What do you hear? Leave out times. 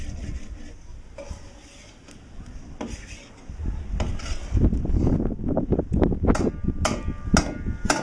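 A long-handled metal spoon scraping and clinking against a karahi as okra is stirred and fried over a wood fire.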